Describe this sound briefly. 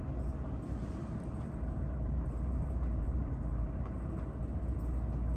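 Steady low rumble of meeting-room background noise with a thin steady hum, picked up through the table microphones, and a few faint clicks.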